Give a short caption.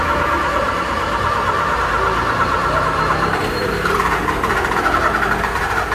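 A car's starting system being worked on a no-start, making a continuous rapid clicking chatter (the 'tec tec') while the engine fails to catch, the sign of a fault in the starting system.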